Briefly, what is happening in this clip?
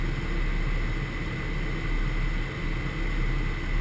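Steady flight-deck noise of a Gulfstream G550 business jet in flight: a constant rush of airflow and engine noise with a low rumble that swells and fades, and a thin steady high tone.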